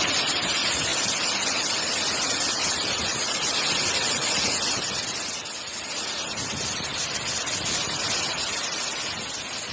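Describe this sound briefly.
Hurricane-force wind rushing through palm fronds and buffeting the microphone.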